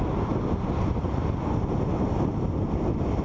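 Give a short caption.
Corvette V8 engine accelerating hard from low speed.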